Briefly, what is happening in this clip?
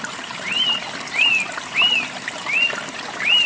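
Running water trickling steadily, with a songbird singing over it.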